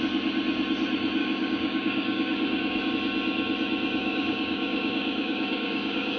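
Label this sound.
model train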